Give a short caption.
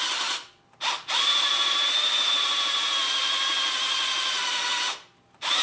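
Cordless drill with a 7/8-inch bit boring the latch hole into the edge of a wooden door board, its motor whining steadily under load.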